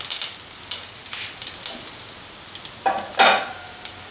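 Cumin seeds sizzling and popping in hot oil in a non-stick pan, with scattered sharp pops and one louder crackle about three seconds in.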